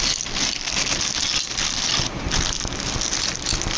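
Clear plastic bag crinkling and crackling as it is handled and squeezed by hand.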